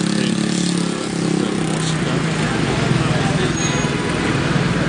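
City street sound: a motor vehicle engine running close by, with people's voices in the background.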